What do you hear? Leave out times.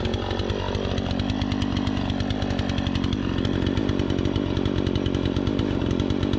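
Troy-Bilt 20-inch two-stroke chainsaw running at a steady low idle.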